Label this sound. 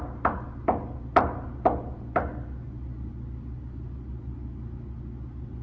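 door knock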